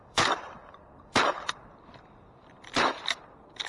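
Shotgun blasts: three loud shots about a second or so apart, then two fainter sharp cracks close together near the end.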